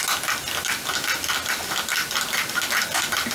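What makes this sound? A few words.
LEGO bricks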